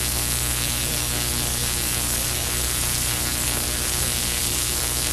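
Steady hiss with a low electrical hum: the noise floor of a blank stretch of analog videotape.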